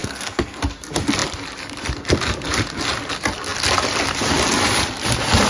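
Packaging rustling and crinkling as a boxed soundbar is handled, with scattered small clicks and knocks. The rustle grows denser and louder about four seconds in.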